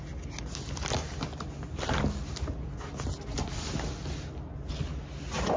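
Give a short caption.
Objects being handled: a few sharp knocks.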